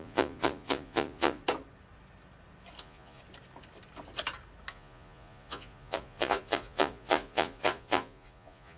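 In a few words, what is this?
mallet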